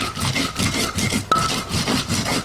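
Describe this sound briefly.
Spices being ground by hand on a grinding stone: stone rubbing and scraping against stone in quick, steady, repeated strokes.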